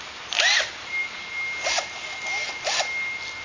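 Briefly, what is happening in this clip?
Cordless drill's motor given about five short trigger blips, each a quick rise and fall in pitch.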